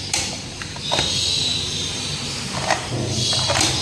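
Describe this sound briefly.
Handling clatter of a steel colander and a plastic bowl: a dozen or so sharp clinks and knocks, scattered and irregular.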